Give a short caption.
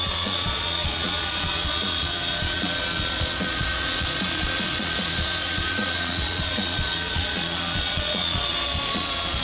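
Washing-machine universal (brushed) motor running on a cheap voltage-regulator speed controller, with a steady whine. Its pitch rises slowly as the knob turns the speed up.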